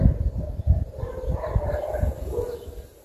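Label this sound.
thunder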